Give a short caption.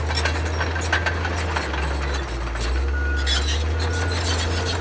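Komatsu D61 crawler bulldozer's diesel engine running steadily under load as it pushes soil, with scattered clanks and rattles.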